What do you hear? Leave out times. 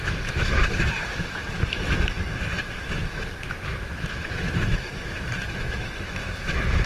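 River water splashing around a moving kayak, with wind rumbling on the microphone and a few sharp knocks.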